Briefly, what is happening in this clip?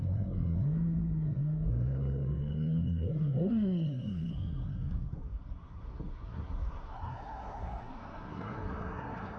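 Sport motorcycle's engine running at highway speed, with heavy wind noise on the helmet microphone.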